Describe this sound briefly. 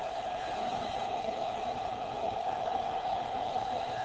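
Electric kitchen mixer running steadily at one speed, beating brownie batter.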